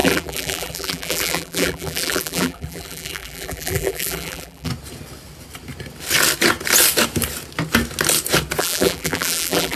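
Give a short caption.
Hands pressing and poking a grainy, textured slime in a glass dish: loud, dense crackling and tearing.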